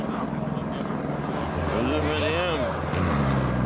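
Rally car engines on a snow stage: a steady engine note from a car that has just passed, then the next rally car's engine rising in pitch as it accelerates into the corner near the end.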